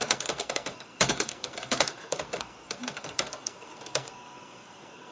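Typing on an IBM ThinkPad 760XL laptop's long-travel keyboard: a quick run of key clicks for about four seconds, which then stops.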